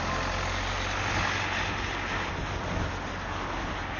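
Hino tour coach driving past close by: a low engine rumble with tyre and road noise that swells to a peak about one and a half seconds in and then eases off.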